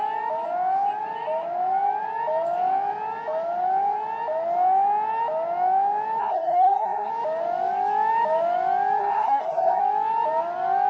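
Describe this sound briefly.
Tsunami warning siren sounding a fast, repeating rising whoop.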